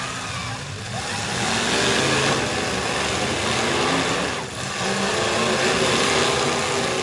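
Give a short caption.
Several demolition derby trucks' engines revving hard and running under load at once, a loud, continuous engine din that swells and eases as they drive at each other.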